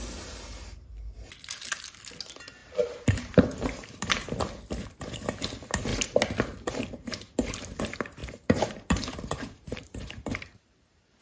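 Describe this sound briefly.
Knife cutting raw potatoes on a wooden cutting board, a quick irregular run of crunchy knocks.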